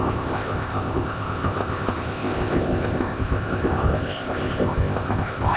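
Suzuki Access 125 scooter's single-cylinder engine running under throttle as the scooter accelerates, with steady wind rushing over the microphone. The tank is on its last drops of petrol.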